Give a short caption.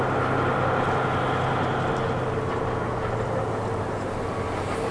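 DF200 diesel-electric locomotive hauling a long container freight train: its engine runs steadily over the noise of the train on the rails.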